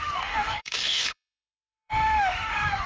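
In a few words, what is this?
voice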